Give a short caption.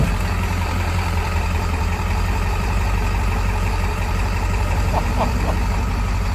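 Truck engine running at low, steady revs as the truck crawls over rocks, easing and picking up slightly now and then.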